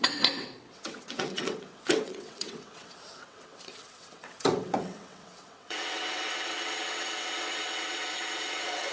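Metal clanks and knocks as a steel disc is set and clamped in a metal lathe's chuck. About five and a half seconds in, the lathe starts and runs with a steady hum of many tones.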